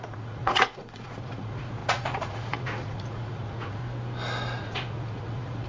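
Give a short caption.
Irregular small metal clicks and taps as a pick works at the spring clip that holds a rear-drag spinning reel's drag stack in.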